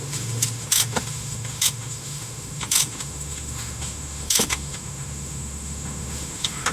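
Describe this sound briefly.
Metal hand tools clinking and clicking irregularly as a 12 mm socket wrench and screwdriver work the mounting bolts of a diesel truck's injection pump.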